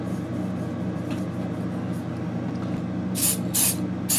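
Aerosol can of UltraLease EPX mold release hissing in three short spray bursts, beginning past the three-second mark, as a coat of release agent goes onto the first half of a silicone rubber mold before the second half is poured. A steady low hum runs underneath.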